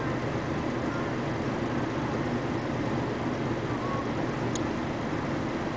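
Heavy diesel engine idling with a steady, even low hum, and one short sharp tick about five seconds in.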